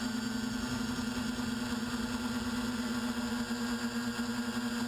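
DJI Flame Wheel F450 quadcopter's brushless motors and propellers running steadily in flight: a loud, even hum with a higher whine, heard from a camera mounted on the airframe, with rough low wind rumble underneath.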